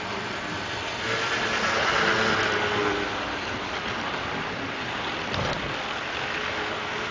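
HO-scale Athearn Baltimore and Ohio streamlined passenger train running past on the track: the model locomotive's motor hum and the whir of wheels rolling on rail, swelling as the cars pass close and loudest about one and a half to two and a half seconds in.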